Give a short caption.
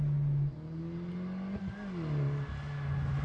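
Opel Corsa OPC's 1.6 turbo four-cylinder engine heard from inside the cabin while driving, its note falling and rising with the throttle.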